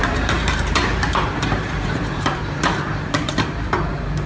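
Metal spatulas tapping and scraping on the frozen steel plate of a rolled ice cream machine as the ice cream is chopped and gathered into a pile: irregular sharp clicks, several a second.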